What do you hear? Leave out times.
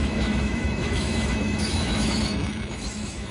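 Loaded rock hopper cars of a Union Pacific freight train rolling past, a steady rumble and clatter of wheels on the rails.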